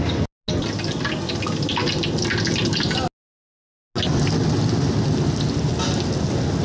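Wet clicks and splashes of chicken pieces being worked by hand through thick spiced batter, then, after a short break, hot oil in a kadai giving a steady sizzle.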